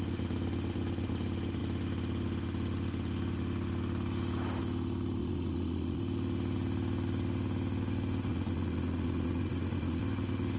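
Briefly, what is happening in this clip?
2020 Harley-Davidson Iron 883 Sportster's air-cooled 883 cc V-twin running through a Vance & Hines Short Shots slip-on exhaust, held at steady revs with no change in throttle.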